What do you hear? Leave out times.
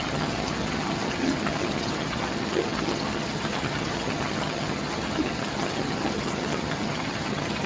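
Steady rain falling, with many individual drops heard as fine ticks.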